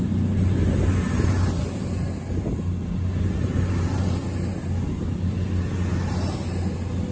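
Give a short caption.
A passenger train moving past close by.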